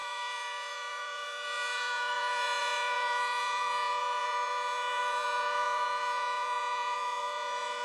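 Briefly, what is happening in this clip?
Federal Signal 2T22 two-tone electromechanical siren winding up.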